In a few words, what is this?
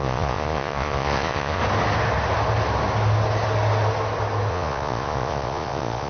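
hum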